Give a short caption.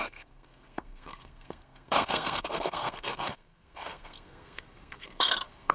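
Knife blade scraping and shaving wood in quick, dense strokes, broken by short pauses.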